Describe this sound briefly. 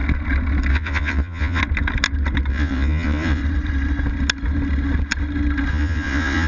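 Mountain bike riding over a leaf-covered dirt trail, heard from a camera mounted on the bike: a steady, loud low rumble of knobby tyres on the trail and wind on the microphone, with scattered clicks and rattles from the bike.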